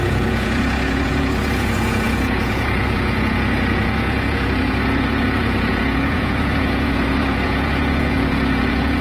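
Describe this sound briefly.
Massey Ferguson 5245 tractor's diesel engine running steadily, heard close up from the driver's seat while the tractor is under way.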